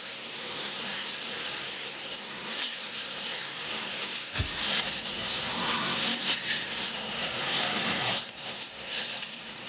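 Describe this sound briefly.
Gas-powered brush cutter running and chewing through dry brush, with a crackling hiss over the engine's drone.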